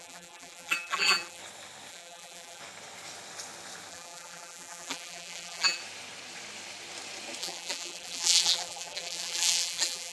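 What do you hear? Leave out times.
Thickening tamarind and sugar chutney bubbling and sizzling steadily in a steel pan.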